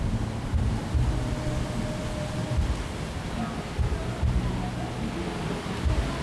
In the temple plaza, Birdsong, Traffic Sound, Small tribes
Zoom H2n MS+ XY
8 October 2014, 14:43